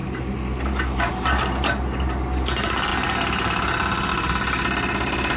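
JCB 16C-1 mini excavator running, with a few sharp knocks at first. About two and a half seconds in, its hydraulic breaker starts rapid, even hammering as it breaks up old tarmac.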